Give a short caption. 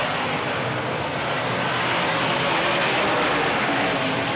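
A field of UMP dirt modified race cars, V8 engines running hard around a dirt oval.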